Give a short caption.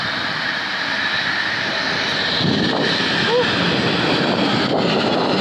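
Jet engine roar of a McDonnell Douglas MD-80 airliner landing and rolling down the runway, steady throughout.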